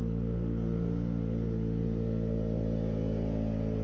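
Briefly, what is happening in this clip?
Motorcycle engine running under way.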